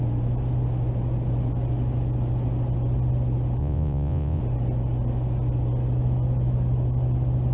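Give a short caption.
Wrecker crane truck's engine running steadily with a deep, even hum while its boom is worked.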